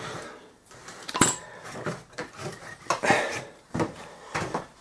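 Metal clanks, knocks and scrapes from a heavy, partly assembled motorcycle engine block, its crankcases bolted together, as it is turned over on a workbench. The sharpest knock comes about one and a half seconds in.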